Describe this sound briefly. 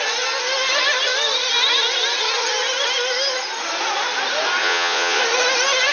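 Several small two-stroke nitro glow engines of 1/8-scale RC buggies racing, high-pitched and wavering quickly up and down in pitch as they rev and back off through the corners.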